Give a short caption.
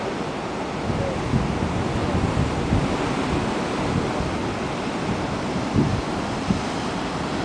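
Atlantic surf breaking and washing over granite rocks in a steady rush.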